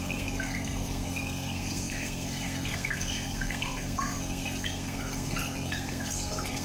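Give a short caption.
Aquarium air bubbles trickling and popping at the water surface in a steady run of small splashes, over a steady low hum.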